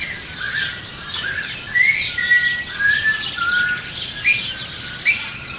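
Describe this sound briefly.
Small songbirds chirping continuously, with many short, quick calls overlapping one another.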